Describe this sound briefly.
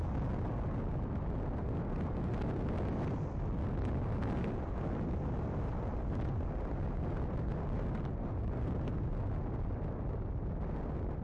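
Wind buffeting the microphone of a bicycle-mounted camera while riding at speed: a loud, steady low rumble.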